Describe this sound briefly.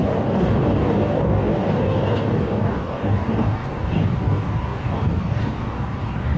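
Running noise of an E653-series electric express train heard inside the passenger car: a steady low rumble of wheels on rails.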